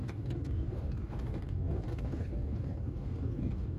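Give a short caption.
A car driving on a mountain road: a loud, steady low rumble of engine and road noise, with a few faint knocks.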